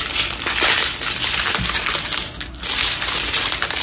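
Plastic crinkling as a strip of small sealed bags of round diamond painting drills is handled and flipped through. There is a short lull about two and a half seconds in.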